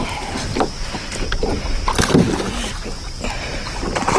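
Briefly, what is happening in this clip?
Water sloshing against a plastic kayak, with irregular knocks and clatter from the hull and gear as a hooked fish is fought from the boat.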